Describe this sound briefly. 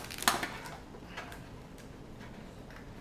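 Shell of a whole steamed red king crab cracking and snapping as its legs are twisted and pulled off the body by hand: a string of sharp, separate cracks.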